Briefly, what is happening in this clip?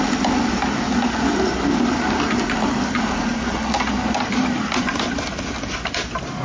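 OO gauge model trains running slowly: wheels clicking irregularly over rail joints and pointwork, over a steady hum from the locomotive motor.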